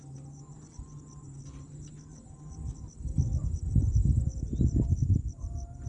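Insects chirring steadily and high-pitched. About two and a half seconds in, a loud, uneven low rumble joins them and stays on.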